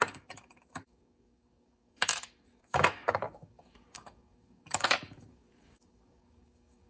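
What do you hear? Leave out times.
Small steel and aluminium parts of a Shimano 600 SIS rear derailleur being handled and taken apart: scattered light clicks and clinks of a hex key, bolt and spring.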